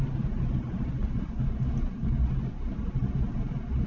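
A deep, steady rumble of background noise on the microphone, with no other distinct sound.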